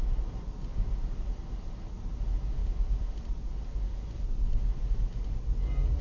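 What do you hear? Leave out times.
Steady low rumble of a car driving at highway speed, the road and engine noise heard from inside the cabin.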